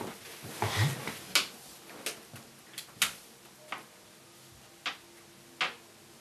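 Stationery and a notebook being handled on a wooden desk: rustling, a low thump, then a string of sharp little taps and clicks at irregular intervals that stop about two-thirds of the way through, leaving quiet room tone.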